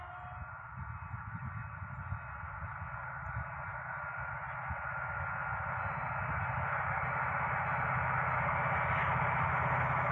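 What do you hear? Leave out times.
Medway Class 333 diesel locomotive, powered by an EMD 16-645-E3 engine, approaching with a loaded car-carrier train and growing steadily louder: a steady high turbocharger whine over a low throbbing engine note.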